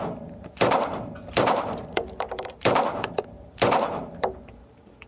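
Glock G25 .380 ACP pistol firing five shots at a steady pace of about one a second, each with a short reverberating tail in an indoor range. Fainter sharp clicks fall between the later shots.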